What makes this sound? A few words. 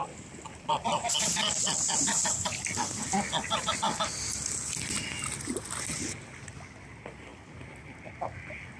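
duck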